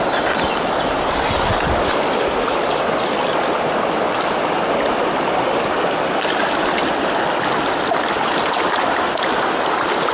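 Shallow rocky stream flowing, a steady rush of water, with scattered light splashes and clicks in the second half.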